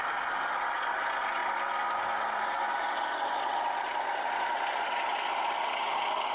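Diesel engine sound played by a Zimo sound decoder through the two 10x15 speakers of a Piko H0 model of a DB class 216 diesel locomotive, running steadily and getting a little louder near the end as the model approaches.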